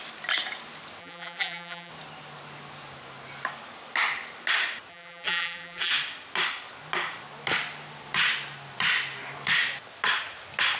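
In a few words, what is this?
knocking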